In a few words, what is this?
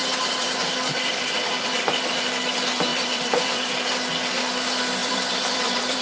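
blender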